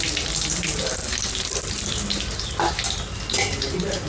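Hot cooking oil sizzling faintly with scattered crackles, dying down as the fried fish fingers come out of it. A couple of sharp clicks about three seconds in.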